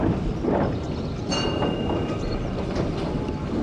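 Goods train with wagons and a brake van running slowly over the rails, a steady rumble with a few knocks at the start. From about one and a half seconds in, a thin high squealing tone sounds over it.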